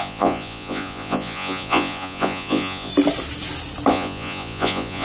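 Wooden spatula stirring and scraping grated dry coconut, cashews and poppy seeds around a nonstick kadai, about two strokes a second, two of them louder about 1.5 and 4 seconds in, over a faint steady sizzle of the mix frying in ghee.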